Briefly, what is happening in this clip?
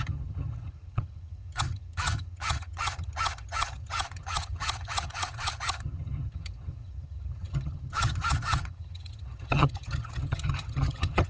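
Airsoft AK-style rifle firing.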